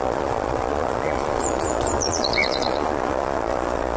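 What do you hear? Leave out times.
Forest ambience.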